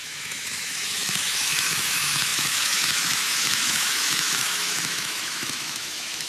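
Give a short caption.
TOMIX N-gauge model train (733 series 3000 EMU) running around the track.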